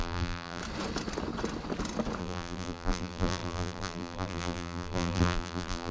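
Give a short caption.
Full-suspension mountain bike (Scott Genius 950) ridden over a rough dirt trail.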